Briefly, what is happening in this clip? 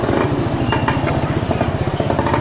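Small motorcycle engine running steadily at low speed, a continuous low rumble.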